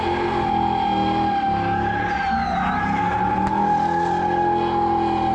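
A car doing a burnout or donut: its tires squeal in one loud, unbroken screech while the engine is held at high revs. The revs dip briefly and recover about halfway through.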